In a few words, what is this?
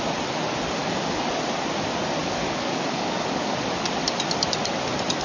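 drumsticks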